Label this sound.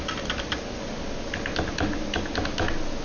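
computer keyboard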